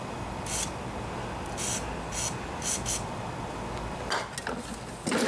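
Aerosol spray lubricant being squirted in about six short hisses into the spring hole of a lawnmower's recoil starter, to free the sticking spring that won't pull the rope back in. Near the end a knock, then a loud rasping as the starter rope is pulled out.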